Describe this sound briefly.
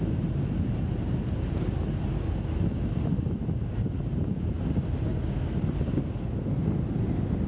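Wind buffeting the microphone on a ship's open deck: a loud, steady low rumble of noise.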